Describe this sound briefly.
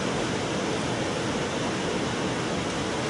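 Large waterfall's falling water rushing steadily, an even wash of noise that does not change.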